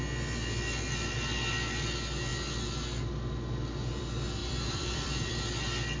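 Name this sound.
wood lathe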